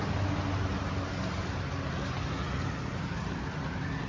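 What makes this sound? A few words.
traffic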